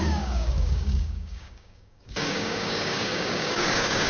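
An electric random orbital sander winding down, its whine falling in pitch and fading out over the first second and a half. After a short near-silent gap a vacuum cleaner starts with a steady rushing noise, louder from about four seconds in.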